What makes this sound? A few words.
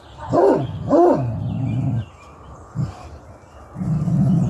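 dog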